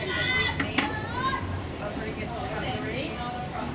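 A young child's high-pitched squealing voice in the first second and a half, with a sharp click about a second in, over outdoor chatter.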